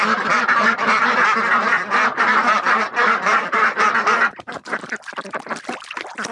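A flock of Indian runner ducks quacking loudly, many calls overlapping, for about five seconds. The quacking then stops abruptly, giving way to quieter scattered knocks.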